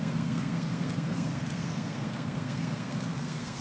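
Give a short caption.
Outdoor ambience: a steady low hum with scattered faint high chirps and light ticks.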